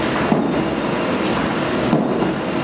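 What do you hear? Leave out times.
Large skiing treadmill belt running steadily under roller-ski wheels.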